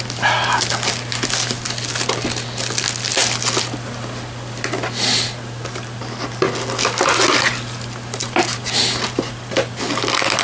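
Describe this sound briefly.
Packaging on a DVD box set being torn open and crinkled by hand.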